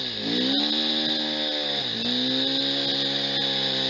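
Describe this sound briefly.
Off-road motorcycle engine climbing a snowy slope, its pitch rising and falling again and again as the throttle is worked.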